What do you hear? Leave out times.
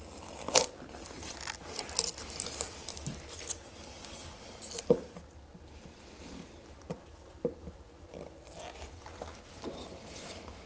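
A 3/4-inch bench chisel paring waste from a dado in a wooden board by hand, bevel down: many short, irregular slicing cuts as long shavings curl off the wood.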